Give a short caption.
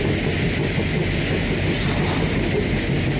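Diesel engine of an Iveco S-Way tractor unit running under load as the truck moves on gravel with its hydraulic front-wheel drive assist engaged.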